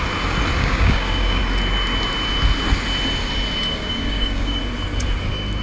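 Steady outdoor traffic noise, a hiss that swells a little and eases off, with low rumbling puffs of wind on the microphone and a faint constant high tone.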